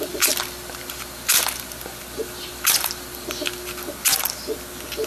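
Oil match (permanent match) rod struck against the flint strip on its metal case, four sharp scrapes a little over a second apart, without catching light; the owner puts the failure down to a burnt-down wick tip.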